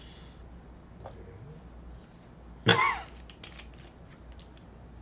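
A man coughs once, a single short, sharp cough about two and a half seconds in, followed by a few faint clicks.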